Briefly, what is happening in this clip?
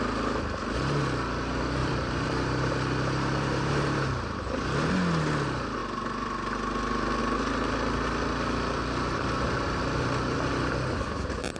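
Motorcycle engine running as the bike rides a rough, broken track, its note rising and falling again and again with the throttle.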